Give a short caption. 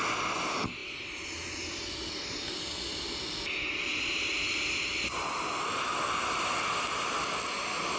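Lift-start TIG arc from a YesWelder Flux 135 Pro burning on thin sheet steel: a loud, steady hiss.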